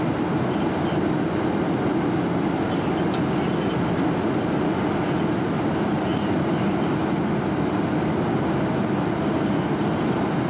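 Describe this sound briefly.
Steady cabin noise of a Boeing 747 airliner in flight: the even rush of airflow and the jet engines' hum heard from inside the cabin, unchanging throughout.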